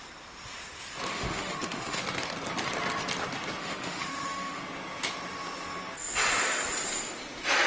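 Wheeled suitcase rolling over paving and tile floor: a steady rumble with small clicks as the wheels cross the joints, and two louder rushes of noise near the end.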